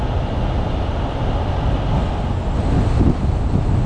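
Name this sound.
wind noise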